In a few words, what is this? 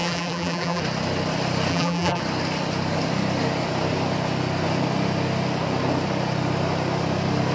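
grass chopper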